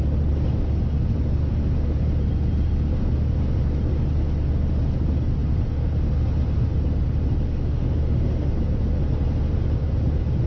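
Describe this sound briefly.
Semi-truck diesel engine and road noise heard from inside the cab while cruising at a steady speed: a constant low drone that holds without change.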